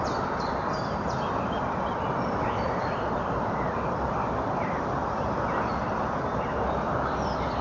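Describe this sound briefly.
Small birds chirping and singing in bursts of quick high notes, over a steady even background rush.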